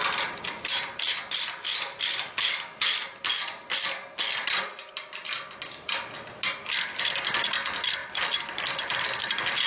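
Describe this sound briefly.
Ratchet wrench clicking as bolts are tightened.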